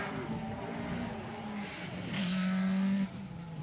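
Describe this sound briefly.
Rally car engines revving hard and changing gear as cars drive a tight, twisting stage. The engine note keeps rising and falling, and several accelerations and lifts are heard one after another.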